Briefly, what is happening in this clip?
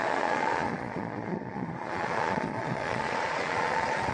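Standing diesel railcar idling at the platform.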